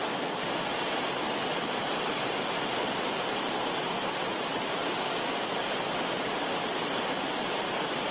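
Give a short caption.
Waterfall: a steady, even rush of falling water.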